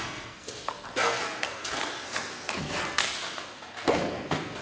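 Table tennis ball clicking off rackets and the table in a rally, a quick irregular run of sharp knocks, the loudest about four seconds in. Each hit echoes in a large gym hall.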